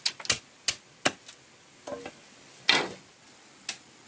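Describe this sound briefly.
Machete chopping bamboo slats against a wooden chopping block.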